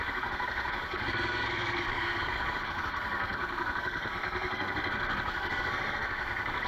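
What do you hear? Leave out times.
Royal Enfield Himalayan's single-cylinder engine running steadily as the motorcycle is ridden along a muddy lane.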